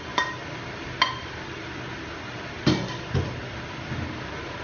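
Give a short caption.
Utensil knocking and scraping on a metal wok as the stir-fry is emptied into a serving bowl.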